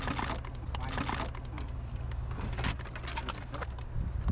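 Litter being gathered and handled: dry crackling and rustling in irregular bursts with sharp snaps, loudest at the start and again near the end, over a steady low rumble.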